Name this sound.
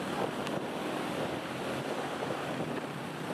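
vehicle horn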